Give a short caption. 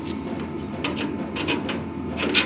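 Hand tools knocking and clinking on bare sheet-steel cab panels.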